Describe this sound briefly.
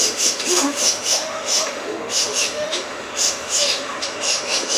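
Chickens feeding on the ground.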